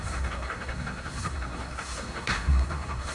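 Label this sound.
dog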